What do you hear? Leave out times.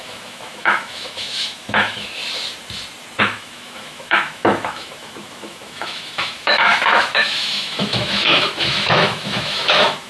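Separate knocks and taps of kitchen utensils on a wooden cutting board as a rolling pin and a knife are handled over a sheet of rolled-out fondant and the fondant is cut.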